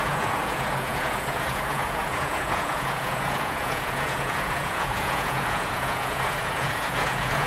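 HO-scale DCC model trains running on the layout: a steady whir of small motors and wheels rolling on the track, with no distinct clicks or changes.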